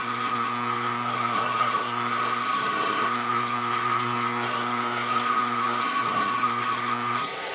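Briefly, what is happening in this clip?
Geared-head milling machine switched on with a click, its motor and spindle gears running with a steady whine while a center drill spots a hole in a small metal part.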